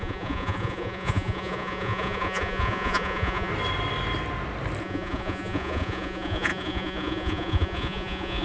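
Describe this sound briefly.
Fingers mixing rice and chicken curry on a steel plate.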